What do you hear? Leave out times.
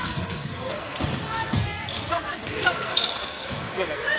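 Basketball bouncing on a hardwood gym floor as players dribble up the court, a string of short thuds, with indistinct shouts from players and spectators in the echoing gym.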